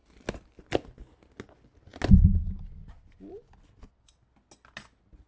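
Scissors cutting through the packing tape along the top of a cardboard box: a run of sharp snips and tape tearing, with a dull heavy thump about two seconds in as the box is handled.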